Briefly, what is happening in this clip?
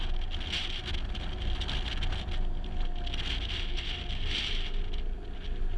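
Wind buffeting a side-mounted camera's microphone on a moving 1956 Mercedes-Benz 300 SL, with the car's straight-six engine running underneath.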